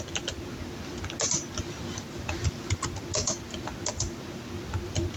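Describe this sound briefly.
Typing on a computer keyboard: faint key clicks in short irregular runs of a few keystrokes, with pauses between them.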